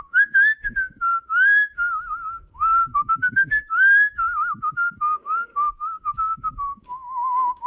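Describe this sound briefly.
A person whistling a tune by mouth: a single clear line of notes that slides between pitches, with quick trills on some notes.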